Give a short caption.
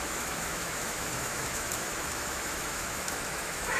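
Steady rain falling, with scattered small drips.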